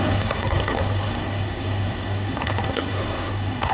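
Typing on a laptop keyboard: a few scattered keystrokes in small groups, the loudest pair near the end, over a low steady hum.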